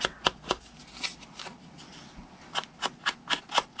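Small sponge dabbing ink along the edges of a cardstock panel: short, light taps, a few scattered ones at first, then after a pause an even run of about four taps a second.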